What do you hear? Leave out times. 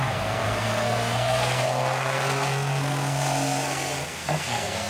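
Dodge Cummins diesel pickup trucks launching down a drag strip.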